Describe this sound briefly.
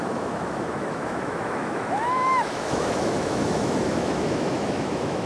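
Ocean surf washing and breaking on the beach, with wind buffeting the microphone.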